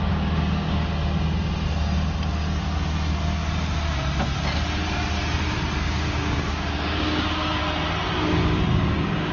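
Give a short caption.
Diesel engines of a Kobelco excavator and a dump truck running steadily in a steady drone, the pitch shifting a couple of times as the engine load changes.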